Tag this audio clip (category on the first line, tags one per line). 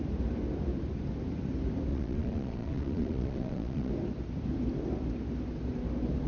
Sound effects > Vehicles
Phone-recording
airplane
rain
overhead
by
pass
distant
jet